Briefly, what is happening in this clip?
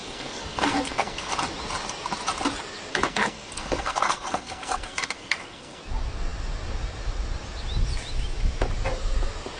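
Camping gear being handled and stowed in a car seat-back organizer: repeated clicks, clinks and rattles.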